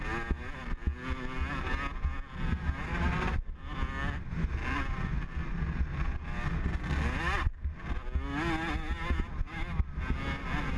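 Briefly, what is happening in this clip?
Dirt bike engine racing around a motocross track, revving up and down as the throttle opens and closes, its pitch climbing and falling again and again with brief sudden drops. Wind rumble on the helmet-mounted microphone sits under it.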